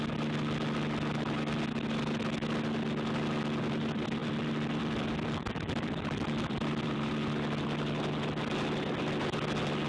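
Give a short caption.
Helicopter in steady flight, heard from inside the cabin: engine and rotors running at a constant pitch, a loud steady hum of several tones over a rushing noise.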